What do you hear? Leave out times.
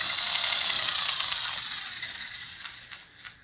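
Plastic gears of a Lego Technic truck's drivetrain whirring with a rapid clicking.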